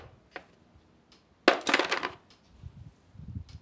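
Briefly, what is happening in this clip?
Steel sockets clinking and rattling against each other in a plastic socket-set case as they are sorted through by hand.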